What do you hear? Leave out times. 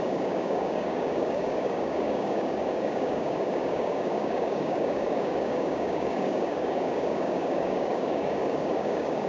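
Steady rumbling ambient noise with a regular low pulsing underneath, the masking background of a subliminal affirmation recording.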